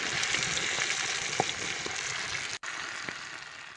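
Whole fish sizzling in oil on a flat pan over a wood fire: a steady frying hiss that fades out near the end.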